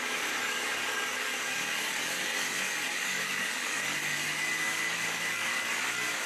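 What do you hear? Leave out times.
Hydraulic rock drill on a drilling rig's boom, drilling into a rock face with water flushing at the bit: a loud, steady, harsh din.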